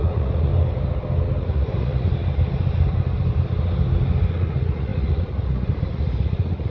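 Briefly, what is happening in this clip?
C-130 Hercules military transport with its four turboprop engines and propellers droning.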